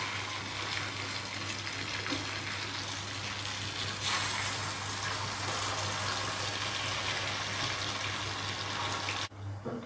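Ghevar batter frying in hot desi ghee in a small kadai: a steady sizzling hiss as thin streams of batter are ladled into the oil and froth. The sizzle cuts off suddenly near the end.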